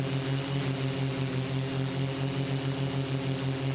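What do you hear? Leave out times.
HMF U580 quadcopter's Gartt 3508 brushless motors and propellers humming steadily, heard from the camera on board.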